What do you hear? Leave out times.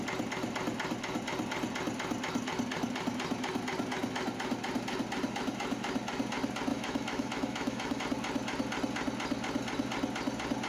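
National DSSH single-cylinder oil (diesel) stationary engine running steadily, a fast, even knocking clatter that keeps up without a break.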